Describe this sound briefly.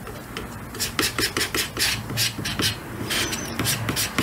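Plastic bowl scraper and hand rubbing and scraping cold wax and oil paint across a gritty, textured panel.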